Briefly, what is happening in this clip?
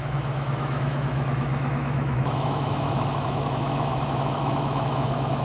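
Carbureted engine of a 1967 Ford Mustang idling steadily, its idle mixture freshly set and the idle screw backed all the way off.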